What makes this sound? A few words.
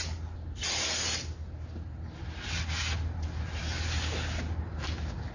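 aerosol spray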